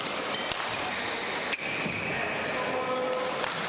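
Badminton rally: three sharp racket strikes on the shuttlecock, a second or two apart, with brief squeaks of court shoes between the later hits.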